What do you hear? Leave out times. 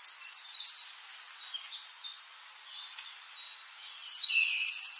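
Songbirds singing.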